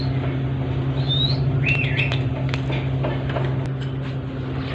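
A parakeet gives a few short chirps, the strongest pair about two seconds in, with a few sharp clicks, over a steady low hum.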